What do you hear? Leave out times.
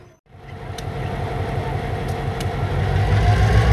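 Diesel locomotive engine running as a slow freight approaches, its low throb growing steadily louder.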